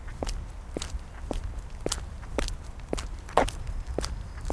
kroki-meskie-asfalt-park-lesny
[pl] Wczesna wiosna, kroki w męskim obuwiu na ulicy asfaltowej w lesie. Na końcu przejście na drogę gruntową
V4V
[eng] Early spring, steps in men's shoes on an asphalt street in the forest. At the end, a transition to a dirt road
V4V rulez
footsteps, ground, kroki, steps, walk, walking, walks